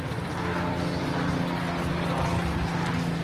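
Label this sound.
engine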